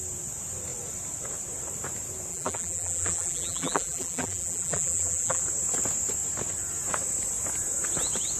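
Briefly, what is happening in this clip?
Steady high-pitched chorus of insects in dry grass and scrub.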